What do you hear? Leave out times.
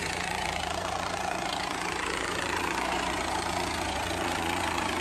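Helicopter flying close by.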